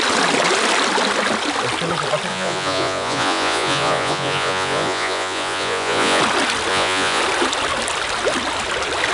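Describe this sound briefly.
River water rushing steadily, a strong current flowing.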